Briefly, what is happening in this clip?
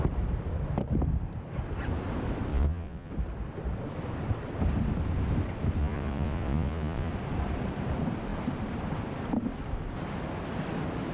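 Steady roar of a big glacial whitewater river running at high water, its rapids heard close from the bank.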